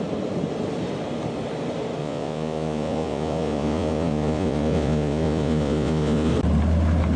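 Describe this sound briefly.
A four-wheel drive running on a dirt track. Its engine and tyre noise builds as it comes closer.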